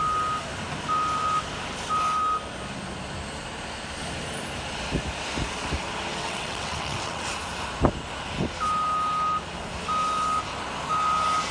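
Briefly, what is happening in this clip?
CAT 966M wheel loader's diesel engine running under work.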